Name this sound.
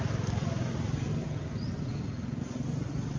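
traffic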